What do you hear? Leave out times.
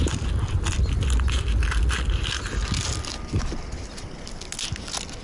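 Dry, papery garlic skins crackling and rustling as garlic cloves are peeled by hand, in a quick, uneven series of small crackles.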